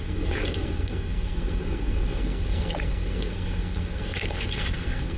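A few faint splashes and drips of water in an ice-fishing hole as a hand grips a large walleye and works it up through the hole, over a low steady rumble.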